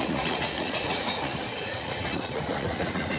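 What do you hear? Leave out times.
Freight train of loaded flatcars rolling past close by, steel wheels clattering over the rail joints.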